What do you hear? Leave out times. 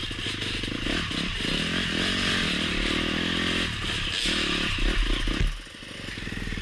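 Honda CRF four-stroke dirt bike engine running over a rough trail, its pitch rising and falling with the throttle, with clatter and knocks from the bike over bumps.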